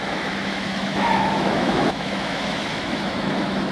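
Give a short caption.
Wind buffeting the microphone over choppy water, with a steady low hum in the background.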